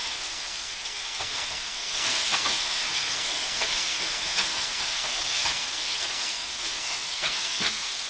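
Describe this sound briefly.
Pork, bean sprouts and kimchi sizzling steadily on a hot steel teppan griddle, with the sharp clacks and scrapes of two metal spatulas tossing the food.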